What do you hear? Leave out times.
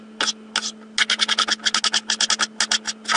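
A kitchen knife chopping pickled cucumbers on a wooden cutting board: fast runs of sharp taps, pausing now and then.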